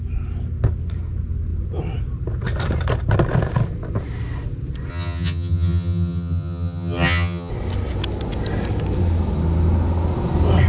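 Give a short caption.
Hand tools working a metal pipe fitting: scraping and knocks.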